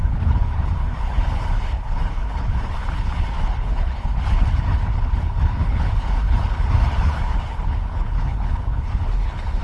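Wind buffeting the microphone: a steady low rumble, with a faint steady whine above it.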